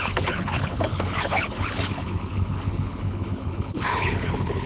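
Shimano Saragosa spinning reel being cranked against a big hooked fish, its gears ticking and clicking. Under it runs the steady low hum of the boat's Yamaha outboard motor.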